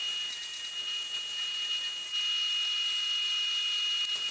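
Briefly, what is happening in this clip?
Wood lathe running with a steady high whine, while a small turned piece is worked on it; stretches of hiss start and stop several times as the spinning wood is cut or sanded.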